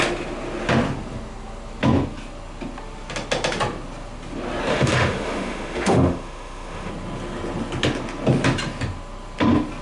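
Wooden cabinet drawers on full-extension roller-bearing metal glides being pulled open and pushed shut several times. A series of sharp knocks as the drawers stop and close, about eight loud ones with lighter clicks and short sliding sounds between them; the loudest knocks come at the start, about two seconds in, and near the end.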